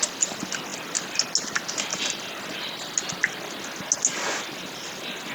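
A few faint, scattered clicks of computer keyboard keys being typed, about seven in all over the first four and a half seconds, amid near silence.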